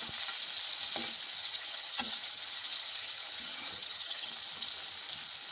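Sliced onions and green chillies sizzling steadily in hot oil in a nonstick kadhai as they are stirred with a spatula, with a few light knocks of the spatula against the pan in the first half.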